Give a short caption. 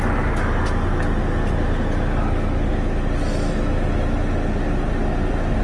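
A steady low mechanical drone with a constant hum, unchanging throughout.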